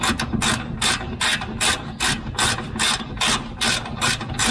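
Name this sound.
ratchet wrench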